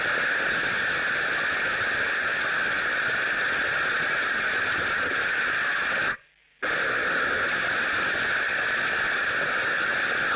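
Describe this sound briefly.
Loud, dense static-like noise with a steady bright band high in the range.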